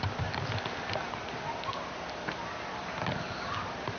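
Camcorder handling noise: scattered sharp clicks and knocks from a handheld VHS camcorder being moved about, a cluster just after the start and the loudest about three seconds in, over a faint steady background hum.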